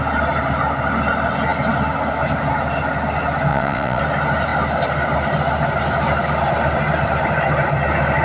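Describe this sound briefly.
Komatsu D61EX crawler bulldozer's diesel engine running steadily under load while it pushes a pile of earth, together with the noise of its tracks.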